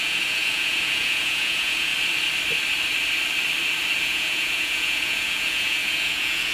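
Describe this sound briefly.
Steady hiss of a stream of blowing air from bench equipment at a microsoldering station, even and unbroken, with a strong high-pitched band in it.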